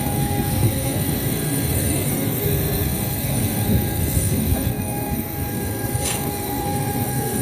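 Steady aircraft engine noise: a continuous low rumble with a constant whine running through it.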